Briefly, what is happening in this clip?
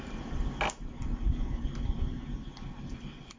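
Boiled shellfish being peeled by hand: irregular sharp cracks and clicks of shell.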